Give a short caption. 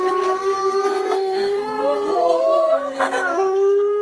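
Gray wolves howling in chorus: several long, held howls at different pitches overlap and slowly rise and fall, with no break.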